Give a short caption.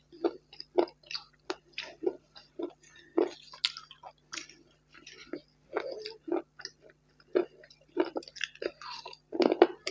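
Close-miked chewing and crunching of hard grey chunks in the mouth.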